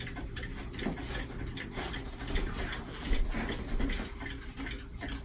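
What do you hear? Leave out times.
A clock ticking faintly over quiet room tone.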